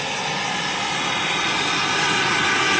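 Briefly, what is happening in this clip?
Large RC scale EC-135 model helicopter running on its Jakadofsky Pro Turbine: a steady turbine whine over rotor and air noise.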